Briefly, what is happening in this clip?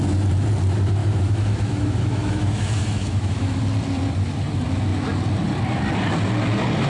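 Engines of a field of dirt-track race cars running as the pack circles the track.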